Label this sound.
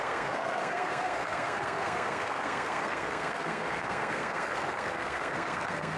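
crowd applause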